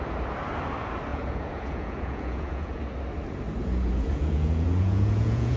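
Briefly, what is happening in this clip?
Road traffic passing as a steady wash of car noise.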